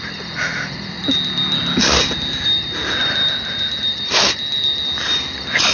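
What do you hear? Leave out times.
A few bright chime strikes.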